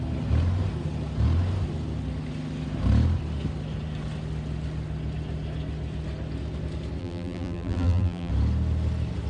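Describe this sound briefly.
River passenger ferry's diesel engine running steadily under way, a constant low drone. Irregular low rumbles of wind buffeting the microphone come and go over it.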